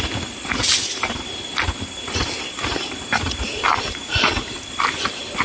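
Footsteps of a person walking on a dirt footpath: soft, faint thuds at about two steps a second, with a few sharper scuffs.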